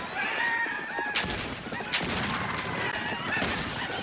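Film battle sound: gunshots, several sharp reports roughly a second apart, over dense rumbling action noise and voices crying out.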